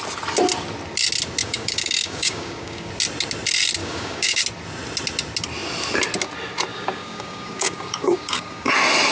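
Hand ratchet with a 10 mm flex socket clicking in several short bursts as the thermostat housing bolts are worked loose.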